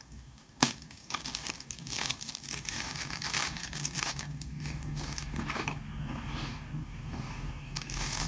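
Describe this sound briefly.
Cardboard retail box and plastic packaging handled and opened by hand: scrapes, taps and clicks as the box and its plastic tray are opened.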